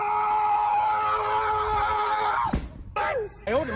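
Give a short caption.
A loud, long held cry opens, bending in pitch before it stops.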